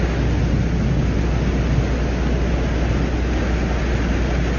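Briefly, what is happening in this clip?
Steady low rumble under an even hiss, with no distinct events: the audio presented as the Venera 14 lander's recording from the surface of Venus.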